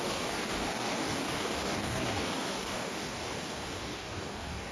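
Steady rushing noise of water, easing off slightly toward the end.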